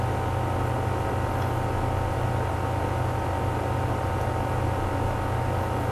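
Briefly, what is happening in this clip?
A steady low hum with a few faint steady tones above it and light hiss, unchanging throughout. No distinct handling noises stand out.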